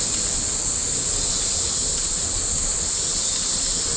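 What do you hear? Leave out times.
Chorus of tropical forest insects.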